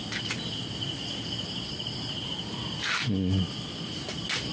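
Steady high-pitched insect chirring, with a few light clicks and a man's brief murmur about three seconds in.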